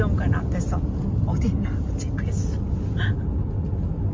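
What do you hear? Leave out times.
Road noise inside a moving car's cabin: a steady low rumble of tyres and engine at highway speed.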